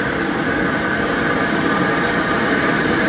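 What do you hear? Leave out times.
Eurocopter EC135 helicopter running up on the ground before take-off: its twin turbine engines whine, the pitch rising slowly.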